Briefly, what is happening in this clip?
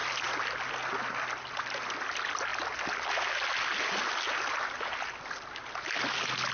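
Sailing yacht's engine running steadily as the boat motors in with its sails down.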